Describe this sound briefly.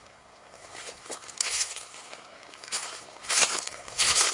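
Footsteps crunching through dry grass and dead leaves.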